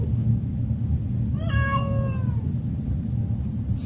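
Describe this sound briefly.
Domestic cat meowing.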